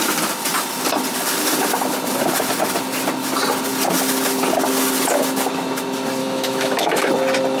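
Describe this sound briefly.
Cat litter being scooped in a plastic litter box and a plastic bag rustling, with many small clicks, scrapes and scratches.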